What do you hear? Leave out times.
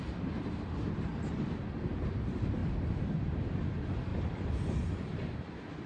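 CSX manifest freight train rolling past: a steady rumble of steel wheels on rail with clicking.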